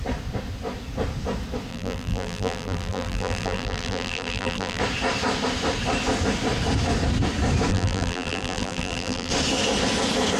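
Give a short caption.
Mallet tank steam locomotive hauling a freight train, its exhaust chuffing in a steady rhythm with hissing steam. The sound grows steadily louder as the engine approaches.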